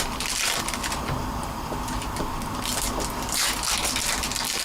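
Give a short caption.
Foil trading-card pack wrappers being torn open and crinkled by hand, faintly. The crackling comes in short clusters.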